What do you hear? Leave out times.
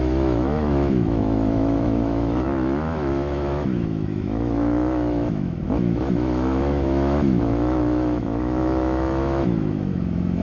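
Dirt bike engine ridden hard on a trail, revving up and down constantly as the throttle is opened and shut.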